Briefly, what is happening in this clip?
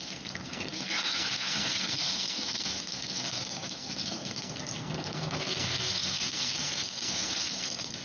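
Vegetable fritters in wonton-wrapper baskets deep-frying in hot oil: a steady sizzling with fine crackling, swelling louder a few times.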